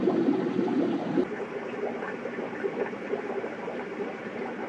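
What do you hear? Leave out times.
Air-driven aquarium sponge filters bubbling steadily, air rising through the uplift tubes and breaking at the water surface.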